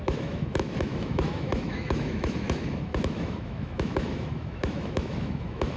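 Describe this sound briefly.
Fireworks display.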